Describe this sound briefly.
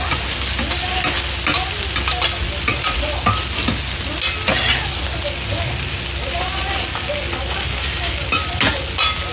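Yakisoba noodles, cabbage and egg sizzling on a hot iron teppan griddle, with the sharp clack and scrape of metal spatulas chopping and turning them. The taps come in irregular clusters over a steady sizzle.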